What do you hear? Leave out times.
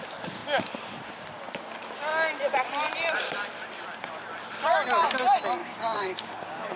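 Distant, unintelligible shouts and calls from youth soccer players and sideline spectators, coming in short bursts throughout, with a few sharp knocks of the ball being kicked on turf.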